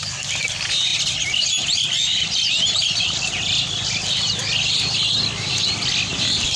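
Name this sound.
pig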